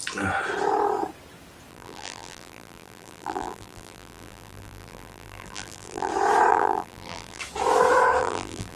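A cat meowing in drawn-out yowls, three loud calls of about a second each with a short fainter one between them.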